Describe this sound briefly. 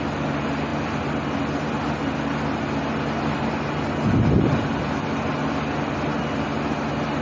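Steady machine hum, a low drone of several even tones under a constant noise.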